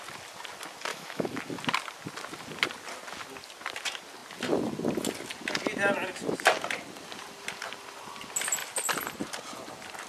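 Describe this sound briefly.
Footsteps and handling noise from a camera carried by someone walking, with indistinct men's voices coming and going.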